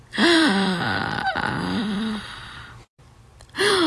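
A person's voice making two drawn-out wordless vocal sounds with sliding pitch. The first starts about half a second in and lasts about two seconds; the second starts near the end and falls in pitch.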